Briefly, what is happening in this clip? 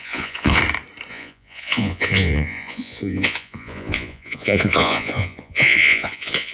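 A flavour-pod packet being handled, crinkled and torn open by hand: a run of crackling rustles and small tearing sounds.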